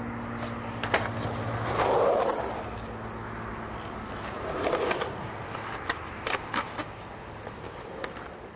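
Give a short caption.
Skateboard wheels rolling on a concrete drainage ditch.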